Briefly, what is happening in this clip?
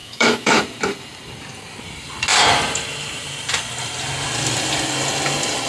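A slotted spoon stirring chopped bitter gourd in oil in a non-stick wok, knocking and scraping against the pan.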